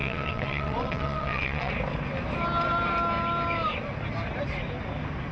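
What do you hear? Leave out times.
Indistinct voices over the steady low rumble of a running engine.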